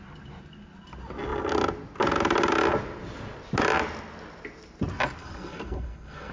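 A woodworking machine's cutter biting into a wooden board, scorching it hot enough to smoke. Noise builds, then comes loud dense cutting for under a second, and a second short, loud burst about three and a half seconds in.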